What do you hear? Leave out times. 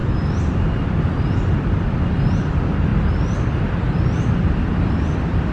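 Steady low rumble of city road traffic.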